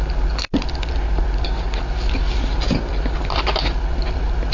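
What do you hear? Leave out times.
Biting and chewing a soft bread pastry, with many small mouth clicks and smacks scattered throughout, over a steady low hum.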